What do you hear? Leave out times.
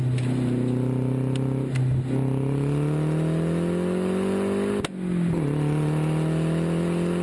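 Exhaust note of a 2010 Mazdaspeed3's turbocharged 2.3-litre four-cylinder through a 3-inch turbo-back aftermarket exhaust, pulling hard with rising pitch.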